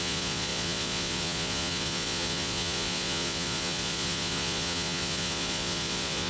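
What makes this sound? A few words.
snow gun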